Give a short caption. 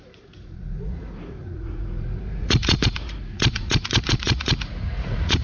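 Airsoft rifle firing.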